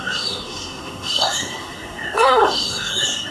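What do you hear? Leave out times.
Alexandrine parakeet chirping and whistling in short notes.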